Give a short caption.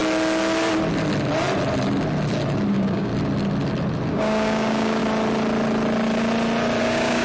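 Shelby GT500's supercharged V8, fitted with a smaller 2.6-inch supercharger pulley and long-tube headers, at full throttle on track: the engine note climbs steadily in pitch through each gear and drops back at every shift or lift for a corner, over and over.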